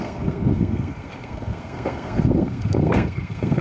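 Handling and rustling noise of a person climbing out of a car, with a sharp knock about three seconds in, and a faint steady high tone from about halfway.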